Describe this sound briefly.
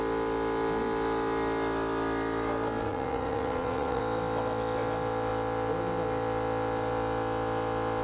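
Steady electric motor hum from the equipment of a whole-carcass beef rotisserie, many even tones held without a break.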